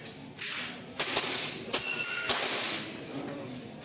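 Pistol fired in an IPSC stage string: about five sharp shots, the first two close together and the last near the end, with a ringing tone after one of them.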